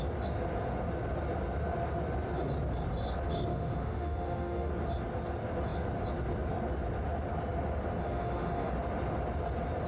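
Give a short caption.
Electric locomotive running light at speed, heard from inside the cab.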